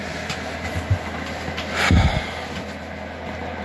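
Steady low room hum, with one short, sharp breath through the nose close to the microphone about two seconds in.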